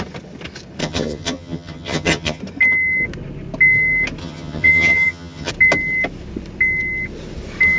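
Scattered clicks and knocks of someone moving about in a car's driver's seat, then a car's warning chime beeping six times at one steady pitch, about once a second.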